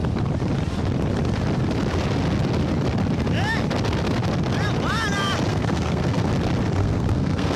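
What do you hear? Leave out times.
Cyclone-force wind blasting against the microphone: a loud, steady, heavy rumble of wind noise.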